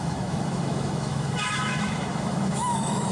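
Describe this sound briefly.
Steady low motor hum, like a vehicle engine running.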